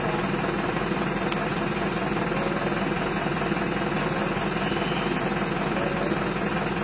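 A vehicle engine idling steadily at an even level.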